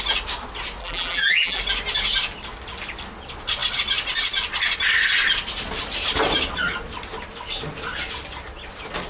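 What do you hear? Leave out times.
Zebra finches calling and singing.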